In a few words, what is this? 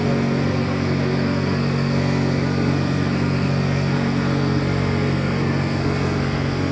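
air compressor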